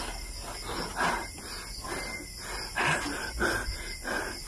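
Fast, heavy wheezing breaths, about three a second, as a woman pants and heaves while straining to vomit.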